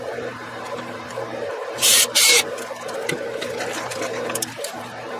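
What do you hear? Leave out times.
Cordless drill driving self-drilling Spax screws into a pine brace: a series of short whirring bursts.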